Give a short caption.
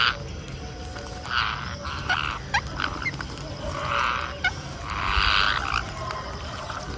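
Rose-ringed parakeets calling: about six short, noisy calls spread over the first two-thirds.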